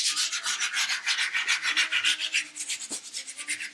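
Quick, rhythmic dry rubbing, about six strokes a second, fading in the last second.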